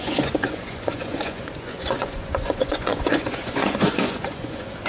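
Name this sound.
rustling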